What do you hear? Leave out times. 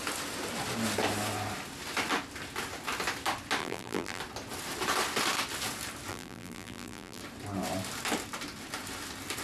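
Plastic bubble wrap crinkling and crackling as it is cut open with scissors and pulled around. There are irregular sharp crackles.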